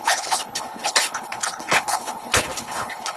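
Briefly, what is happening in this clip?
Scattered knocks and clunks of a heavy power feeder being set down and shifted on a metal table saw top, over a faint steady hum.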